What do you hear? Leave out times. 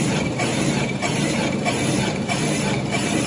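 Colchester Chipmaster lathe running steadily while turning the rim of a cast iron flywheel.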